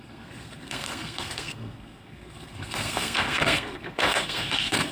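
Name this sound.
paper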